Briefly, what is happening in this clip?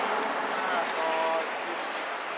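Sepak takraw ball being kicked and headed during a rally: a few sharp knocks scattered through, over voices of players and spectators.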